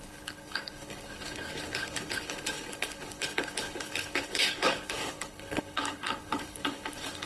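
Hand screwdriver driving the fixing screws of a metal door rose into a wooden door, making an irregular run of clicks and short scrapes that is loudest about halfway through.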